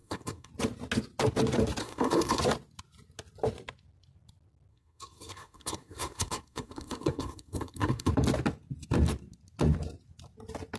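Hand-handling noise at the back of a Toyota Yaris headlamp during an H4 bulb change: rubber dust cover, wiring plug and bulb fittings rustling and clicking. The noise comes in two bursts of quick clicks and rustles, with two sharper knocks near the end.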